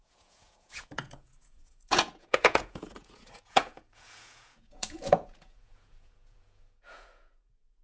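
Objects being handled on a tabletop: a string of sharp taps and knocks with some rustling, loudest around two seconds in. The handling includes a sheet of old paper and a cardboard egg carton.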